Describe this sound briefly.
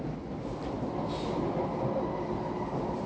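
SMRT C151C MRT train heard from inside the passenger car while running at speed: a continuous rumble of wheels on rails.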